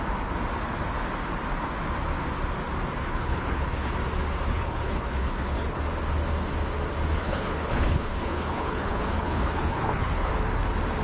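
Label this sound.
traffic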